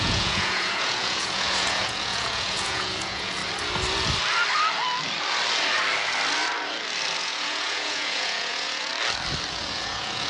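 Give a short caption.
A chainsaw engine revving over and over.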